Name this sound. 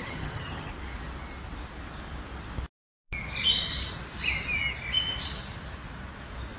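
songbird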